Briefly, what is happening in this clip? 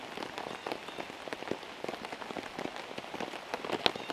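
Heavy rain pattering on a tarp shelter, a dense crackle of drop impacts.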